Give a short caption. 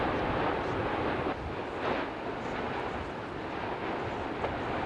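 Continuous low rumbling rush from an erupting volcano's lava.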